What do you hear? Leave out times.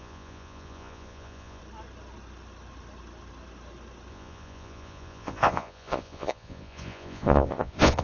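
Car engine idling steadily, heard from inside the car, with faint voices outside.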